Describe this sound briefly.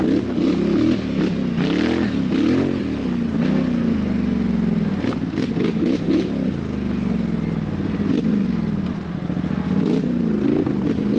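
ATV (quad bike) engine revving up and down repeatedly under racing throttle over rough off-road ground. Knocks and rattles come through here and there.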